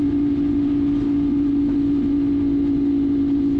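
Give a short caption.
Motorcycle engine running at steady revs while the bike cruises, with wind rushing over the microphone.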